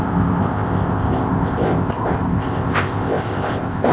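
Marker pen writing on a whiteboard: a run of faint scratching strokes as a line of text is written out.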